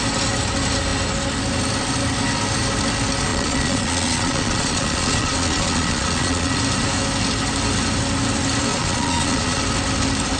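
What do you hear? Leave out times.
Metal-cutting band saw running with its blade sawing through a steel bar.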